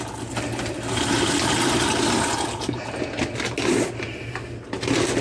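Pot of boiling water bubbling and hissing as dry macaroni goes in from a plastic bag, the noise swelling about half a second in. A few knocks near the end.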